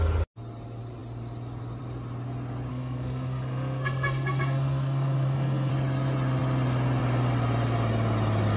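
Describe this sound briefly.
Diesel engines of loaded sugarcane trucks pulling hard past at close range under heavy load, their low note slowly rising and falling in pitch.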